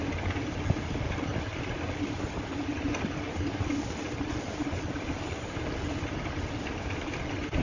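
Wood lathe running steadily with a steady motor hum, spinning a turned wooden vase while a rag held against it applies finish. A few louder knocks come near the end.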